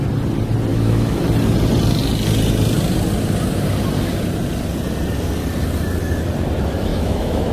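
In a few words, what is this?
engine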